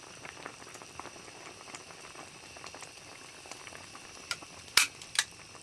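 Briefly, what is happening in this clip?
Soup bubbling at a steady boil in a pot, a dense crackle of small bubbles.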